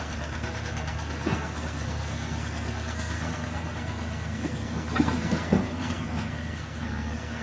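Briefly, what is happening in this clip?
Heavy diesel earthmoving machines running steadily.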